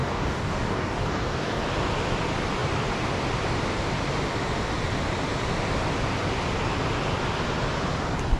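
Wind buffeting the camera microphone: a steady rushing noise with a heavy, fluctuating low rumble. About eight seconds in, a few sharp knocks come through, typical of the camera being handled.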